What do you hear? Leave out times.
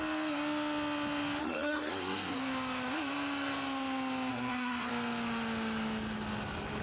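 Yamaha R6 inline-four sport-bike engine heard from on board at track speed, its note falling and rising with the throttle through corners, with wind rushing past.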